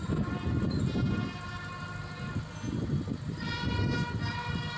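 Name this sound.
horn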